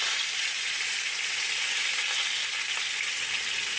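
Steady sizzling of food frying in pans on the stove, bacon-wrapped asparagus in a grill pan and a cream sauce in a skillet, while a spatula stirs the sauce, with a few faint ticks.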